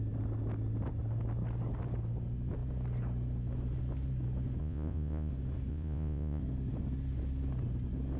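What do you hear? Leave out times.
Off-road vehicle engine running at a steady trail speed with small rises and dips in pitch, over constant crackling and rattling from the tyres on a gravel dirt trail and wind on the microphone.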